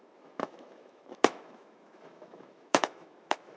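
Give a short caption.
Fireworks display: aerial shells bursting in a long run of sharp bangs at irregular intervals, some trailing off in a short echo.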